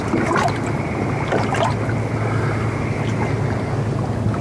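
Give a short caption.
Boat motor running at idle, a steady low hum, under the hiss of wind and water.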